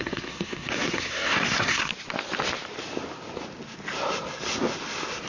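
Footsteps on a hiking trail: an uneven run of sharp crunches and clicks, loudest around one and a half seconds in and again shortly before the end.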